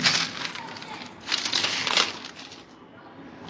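Crinkling rustle of a stamp stockbook's translucent interleaving sheets as the pages are handled and turned, in a few short rustles that die down about two and a half seconds in.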